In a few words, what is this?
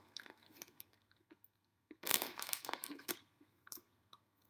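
crunching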